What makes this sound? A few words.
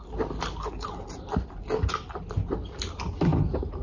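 chewing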